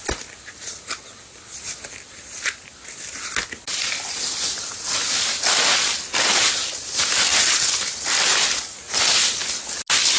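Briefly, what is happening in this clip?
Sweet potato vines being pulled and torn away by hand. Leaves and stems rustle and tear in a run of repeated swishes, with a few sharp snaps before them.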